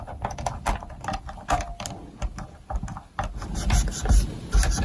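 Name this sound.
cloth wiping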